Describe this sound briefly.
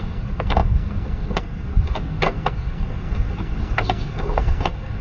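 Irregular sharp clicks and light knocks from hands and a tool working on the plastic and metal parts of an engine bay, refitting parts by the air cleaner with the engine off. A steady low rumble lies underneath.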